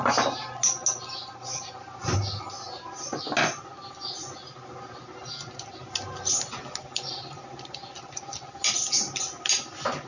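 Scattered clicks and light metallic taps as small electrical switches and a screwdriver are handled and crimped spade-terminal wires are fitted to the switch terminals, with a faint steady hum underneath.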